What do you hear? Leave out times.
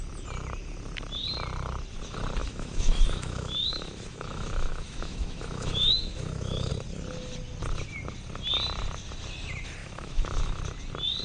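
Domestic cat purring close to the microphone, a steady low pulsing rumble.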